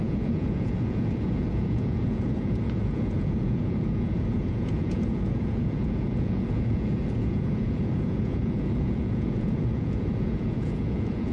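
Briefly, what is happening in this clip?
Inside the cabin of a Boeing 737-800 landing.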